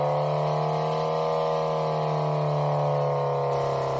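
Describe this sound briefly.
Homemade optical engine-sound generator imitating a Subaru EJ20 flat-four with equal-length exhaust as heard from inside the cabin, being revved with no load.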